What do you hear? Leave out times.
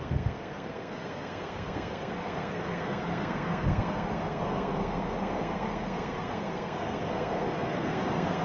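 Pickup truck driving slowly past on a paved road.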